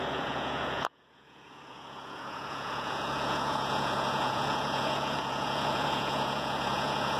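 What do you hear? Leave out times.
Semi truck's diesel engine idling steadily under a broad hiss.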